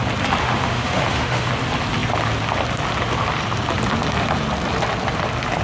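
Slow-moving SUVs: engines running with a steady low hum under many small crackles of tyres rolling over gravel.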